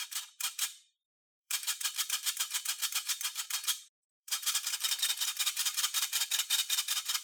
Sound effects > Objects / House appliances
powdered-sugar-sifting
Powdered sugar being sifted with a sifter. Recorded with Zoom H6 and SGH-6 Shotgun mic capsule.